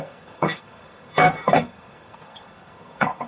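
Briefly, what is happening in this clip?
Steel round-bar bed rails and saddle of an Emco Unimat SL lathe knocking and clinking against the metal bed casting as they are set in place.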